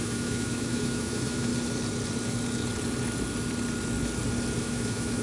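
Yoder YS640 pellet grill running at cooking temperature, its combustion fan giving a steady hum with a constant low tone and a fainter higher whine.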